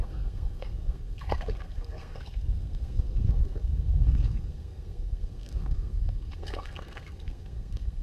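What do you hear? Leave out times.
Water splashing and sloshing in shallow water as a hooked carp thrashes at the surface and a hand reaches in to grab it.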